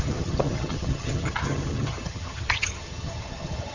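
Close-up eating sounds: a mouthful being chewed, with scattered clicks and a few soft low thuds, as fingers pick food up off aluminium foil.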